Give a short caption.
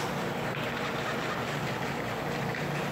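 Plastic trays of thick soap batter being handled.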